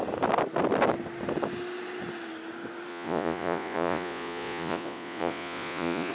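Irregular knocks and rattles from a camera rig rolling fast over a bumpy concrete sidewalk, with wind buffeting the microphone and a steady hum underneath.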